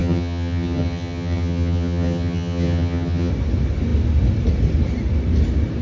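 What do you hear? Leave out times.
Trenitalia Intercity Notte passenger coaches rolling past on the near track: a steady rumble of wheels on rail.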